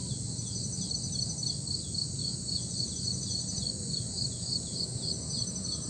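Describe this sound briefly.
Insects chirping in a steady high chorus.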